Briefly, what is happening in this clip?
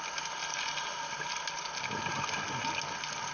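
Underwater sound of a scuba diver breathing through a regulator.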